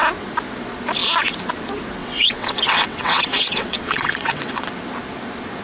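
Budgerigar chattering, played in reverse: a quick run of short warbles, chirps and clicks that trails off about five seconds in.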